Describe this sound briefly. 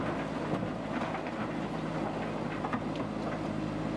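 JCB 3DX backhoe loader's diesel engine running steadily under load while the backhoe works, with rocks knocking and clattering now and then as stone is scooped and dumped.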